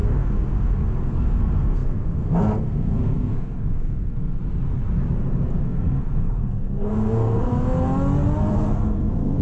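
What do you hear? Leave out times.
Nissan Z sports car's V6 engine heard from inside the cabin, accelerating through the gears: the pitch climbs and drops back at each upshift several times.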